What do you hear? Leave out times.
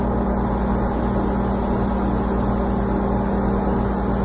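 Steady low electrical hum with a faint hiss and a faint regular pulsing underneath.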